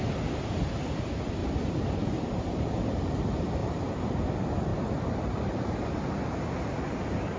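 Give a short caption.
Ocean surf washing onto a beach.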